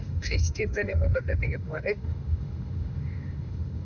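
Car driving, heard inside the cabin as a steady low rumble of engine and road. Faint voices talk over it for the first two seconds or so.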